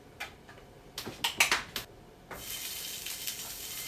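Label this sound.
frying bacon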